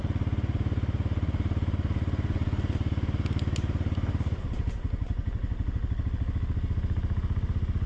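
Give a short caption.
ATV engine running steadily under way.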